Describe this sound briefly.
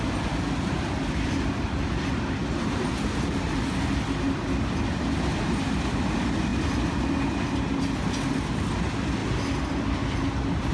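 Freight train of autorack cars rolling past at a grade crossing.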